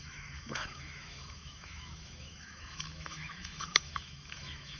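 Birds calling faintly in the background, with a single sharp click about four seconds in from the pliers being used to unhook a snakehead from a frog lure.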